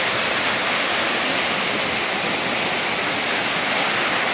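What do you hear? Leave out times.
Waterfall cascading over rock into a pool: a steady, loud rush of falling water.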